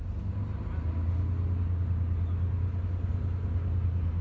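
Coach engine and road noise heard from inside the passenger cabin while under way: a steady low drone that gets louder about a second in.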